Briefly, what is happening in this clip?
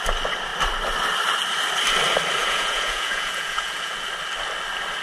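Sea waves washing and foaming over a flat rocky shelf at the water's edge.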